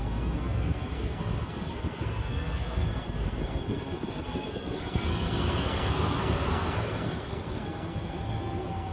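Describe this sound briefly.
City street traffic: a steady low rumble of passing vehicles.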